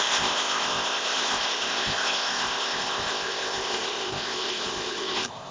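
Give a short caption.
Table saw cutting through a wooden board.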